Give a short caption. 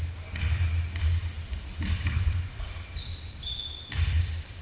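A basketball bouncing with repeated thuds on a hardwood gym floor, mixed with short high sneaker squeaks.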